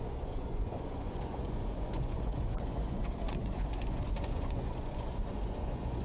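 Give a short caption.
Car driving on a gravel road, heard from inside the cabin: a steady low rumble of engine and tyres on loose gravel.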